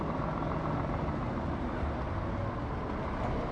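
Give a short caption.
Diesel truck engines running as lorries drive past, with two truck horn blasts.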